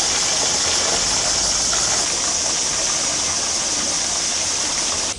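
A dense chorus of cicadas shrilling: one steady, high hiss that cuts off suddenly near the end.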